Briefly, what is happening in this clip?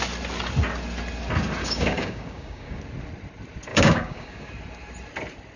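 Garbage truck running steadily with a low hum, while the rubbish and diaper bags in its hopper give several sharp thuds and pops.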